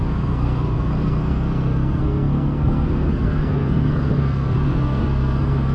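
Single-cylinder motorcycle engine running steadily under light throttle while riding a dirt track, with wind rumble on the microphone.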